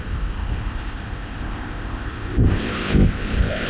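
A vehicle passes on a wet road, its tyre hiss swelling about halfway through with two low thumps about half a second apart, over a steady low rumble of wind and traffic.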